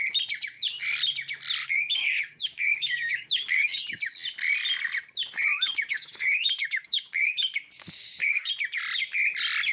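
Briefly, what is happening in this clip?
Male Asian pied starling (jalak suren) singing in an agitated, excited state: loud chattering whistles, sliding notes and harsh rasping calls.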